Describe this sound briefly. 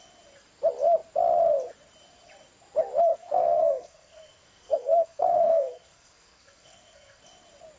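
Spotted dove (Streptopelia chinensis) cooing.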